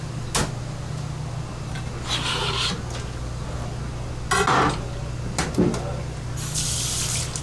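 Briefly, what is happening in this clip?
Sharp knocks of a knife and hands on a plastic cutting board, several times.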